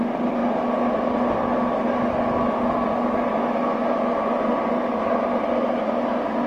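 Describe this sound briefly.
Class 55 Deltic locomotive D9000's twin Napier Deltic two-stroke diesel engines working hard up a steep gradient as the train draws away.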